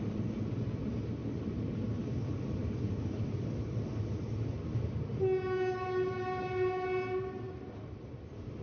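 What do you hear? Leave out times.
A train running on the rails with a steady rumble.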